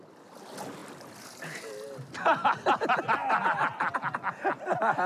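A rush of wind and water noise, then from about two seconds in, men laughing loudly.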